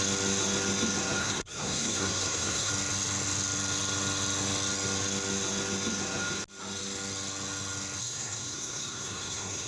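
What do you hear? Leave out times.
Milking machine's vacuum pump running steadily.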